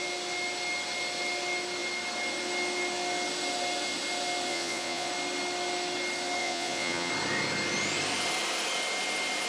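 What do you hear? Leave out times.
Table saw with a crosscut blade spinning up and running steadily with a whine.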